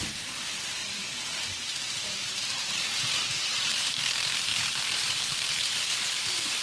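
TOMIX N-gauge 800 series Shinkansen model train running on its track: the small motor, gears and wheels on the rails make a steady mechanical running sound, which grows louder about halfway through as the train comes close.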